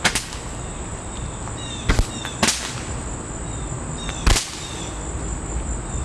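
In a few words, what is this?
Roman candle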